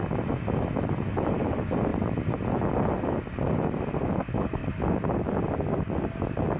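Heavy wind buffeting on the microphone, over the diesel engine of an MTZ 920.3 tractor working under load as it pulls a plough.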